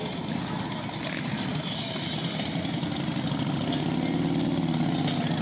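Several motorcycle engines idling and rolling at low revs, with one engine's note rising and getting louder about three and a half seconds in as it pulls away.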